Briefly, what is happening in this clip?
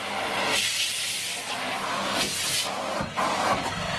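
Numatic Henry cylinder vacuum cleaner running and sucking spilled oatmeal off the carpet through its hose. It makes a steady airy rush that shifts in tone a few times while the high hiss carries on.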